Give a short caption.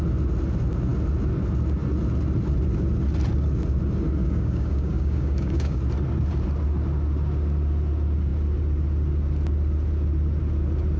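Steady drone of a car cruising at highway speed, heard from inside the cabin: engine and tyre-on-road noise, heavy in the low end and unchanging throughout.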